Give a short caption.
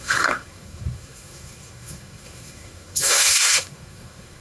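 A few soft handling scrapes and taps of cardboard pieces.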